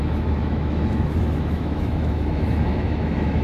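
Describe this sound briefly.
Steady low rumble of a car driving at speed, heard from inside the cabin: engine and tyre noise on the road.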